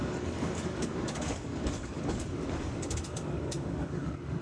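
Cable car running along its street track, heard from on board: a loud steady rumble and rattle, broken by repeated sharp clacks, several of them close together a little after the middle.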